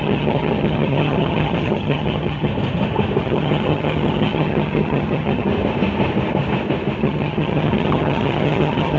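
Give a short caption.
Steady running noise of a moving Indian Railways passenger train heard from an open coach doorway: the wheels rolling over the rails.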